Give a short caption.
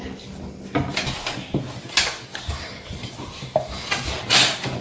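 Flour-and-water dough being mixed and kneaded by hand in a bowl: irregular sticky squelches and slaps.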